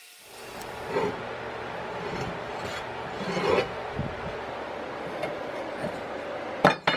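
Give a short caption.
A quiet steady hum with a few light taps and scratches while an engine-mount template is traced onto steel plate.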